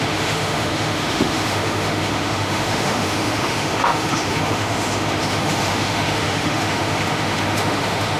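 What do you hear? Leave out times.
Sliced vegetables sizzling in hot oil in a frying pan, a steady frying hiss.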